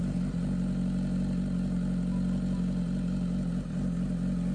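BMW 1000 cc sportbike's inline-four engine running loud and steady through its exhaust, with no clear rise or fall in pitch.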